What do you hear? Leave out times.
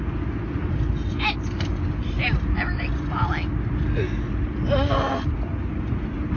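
Car cabin noise while driving: a steady low road rumble with a faint engine hum, with short scattered sounds over it.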